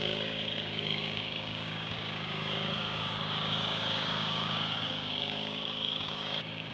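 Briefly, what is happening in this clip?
Engine of an 18-horsepower Briggs & Stratton Craftsman lawn tractor running steadily as the tractor is driven through snow and mud, its level swelling and easing gently.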